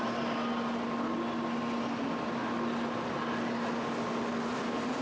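Shinkansen train standing at the platform, running its onboard equipment: an even rumble with a steady low hum.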